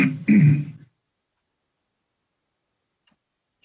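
A person's short laugh in two quick bursts within the first second, followed by two faint clicks near the end.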